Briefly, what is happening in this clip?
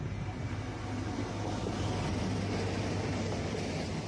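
GWR High Speed Train passing close along the platform.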